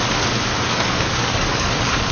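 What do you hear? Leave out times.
Steady rain falling on a wet street, an even hiss broken by three brief louder hits.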